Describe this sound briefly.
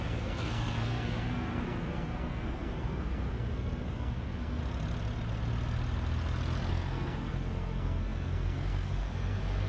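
Massey Ferguson 3070 tractor's diesel engine running steadily as it drives slowly past at close range, with more tractors following in procession.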